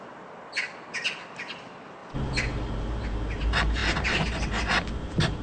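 Birds chirping in short, scattered calls, over a low steady background rumble that comes in about two seconds in.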